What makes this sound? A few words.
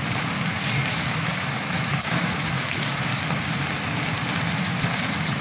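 sunbird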